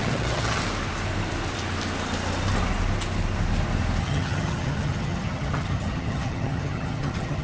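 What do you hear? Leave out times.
A motor vehicle engine runs steadily under a general wash of road traffic noise.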